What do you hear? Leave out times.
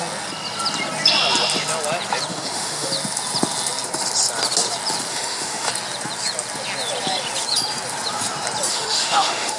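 A horse's hoofbeats as it canters on arena sand, with faint voices in the background.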